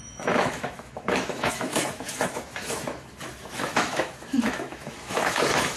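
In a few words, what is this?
paper bag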